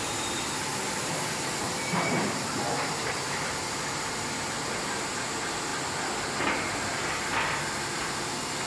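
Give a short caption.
Wood-Mizer WM3500 industrial sawmill running steadily, a machine hum and hiss.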